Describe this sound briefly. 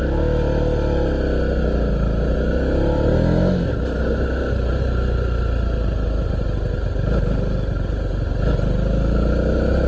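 Honda 125cc motorcycle engine running at low revs in slow traffic.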